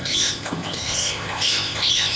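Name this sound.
parakeet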